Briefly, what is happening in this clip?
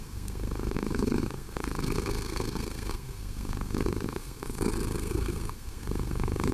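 A domestic cat purring steadily while its chin is scratched.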